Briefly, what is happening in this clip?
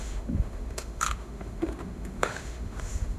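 Close-up eating of raw shrimp salad with crisp raw vegetables: wet chewing and sharp, irregular crunches.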